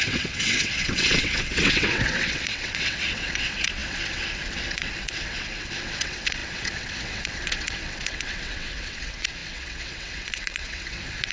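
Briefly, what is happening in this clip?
Steady rushing noise of a ride on a ski chairlift.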